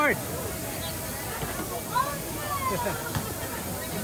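Background hubbub of voices over a steady haze of outdoor noise, with a short, loud, high-pitched vocal sound right at the start and a couple of brief voice sounds about halfway through.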